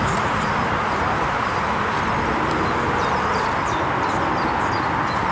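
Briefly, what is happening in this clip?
Steady outdoor background noise, an even hiss over a low rumble, with faint high bird chirps through it.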